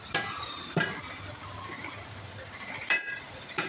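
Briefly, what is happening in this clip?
Hand hammer blows on a car tyre and its steel wheel rim as the tyre is worked off the rim for a puncture repair: about seven sharp strikes at uneven spacing.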